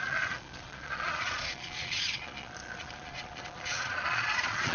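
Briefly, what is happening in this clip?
Costco Max Power 1:5-scale toy-grade RC rock crawler driving, its electric drive motor and gears whirring in spurts that rise and fade with the throttle.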